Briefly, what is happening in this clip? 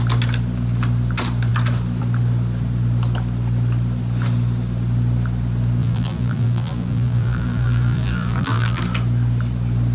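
Typing on a computer keyboard: short, irregular bursts of keystrokes with pauses between them, over a steady low hum.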